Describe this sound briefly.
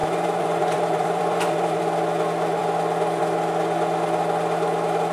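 Film projector running with a steady mechanical hum and whir that never changes.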